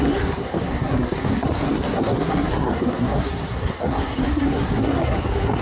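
City street traffic noise with wind buffeting the microphone in irregular gusts.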